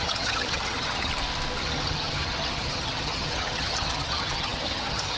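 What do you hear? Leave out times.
Hot-spring water pouring steadily from a spout into a bath tub: a continuous splashing trickle.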